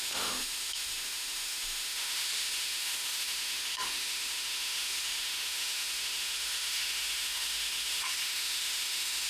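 Loose chorizo sizzling steadily as it fries in a cast-iron skillet, stirred and broken up with metal tongs that click against the pan a few times, sharpest about a half and three and a half seconds in.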